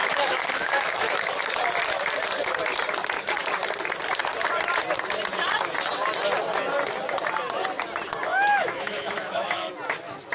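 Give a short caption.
Crowd of players and supporters cheering and shouting together, many voices at once.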